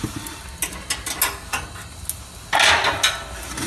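Scattered metal clicks and clinks of steel rib-hanging hooks against the barrel cooker and an aluminium pan as a hanging rack of ribs is lifted out, with a louder scrape about three seconds in.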